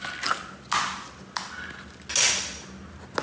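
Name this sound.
slime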